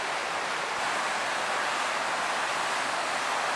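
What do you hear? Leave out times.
Mountain river rushing over rocks, a steady even rush.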